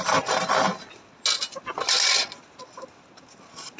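A hand saw rasps through a small log in a few last strokes, stopping about a second in. Then come two short, sharp metallic clatters about a second and a half and two seconds in, as the saw blade is put down on concrete.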